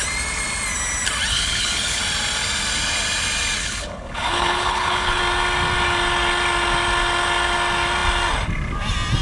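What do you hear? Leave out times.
Small electric motors of a radio-controlled Huina excavator whining as its arm, bucket and turntable move.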